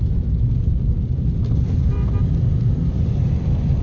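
Road and engine noise inside a moving car's cabin: a steady low rumble, with a short flat tone a little past halfway.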